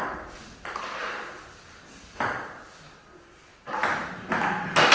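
Table-tennis ball clicking against paddles and the table during a rally, about six sharp knocks at an uneven pace with a pause mid-way, each trailing off in the hall's echo.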